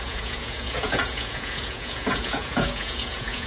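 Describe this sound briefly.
Sliced hot dogs sizzling steadily in hot oil in a wok.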